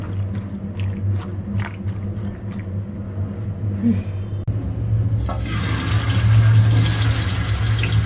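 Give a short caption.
Cut green banana pieces being swished by hand in a bowl of water, with small clicks and splashes.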